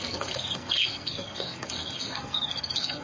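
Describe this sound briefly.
Budgerigars chirping in the nest.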